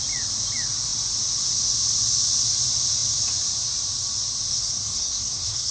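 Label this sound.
insects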